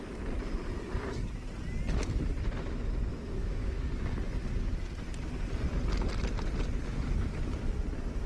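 Wind noise on the microphone and mountain bike tyres rolling over a dirt trail, with scattered sharp clicks and rattles from the bike and several together about six seconds in.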